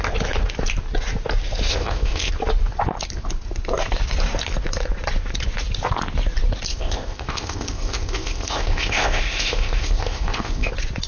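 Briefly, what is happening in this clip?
Close-miked chewing and eating of a cream-filled chocolate cupcake, with wet mouth clicks and smacks throughout.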